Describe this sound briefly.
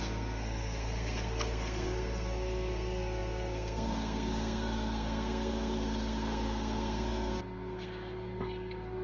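John Deere 35G mini excavator's three-cylinder diesel engine running steadily as the bucket digs in wet mud.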